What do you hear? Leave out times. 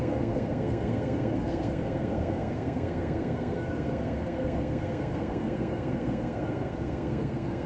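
Hankyu 7000 series electric train running between stations, heard from inside the car: a steady rumble of wheels on rail.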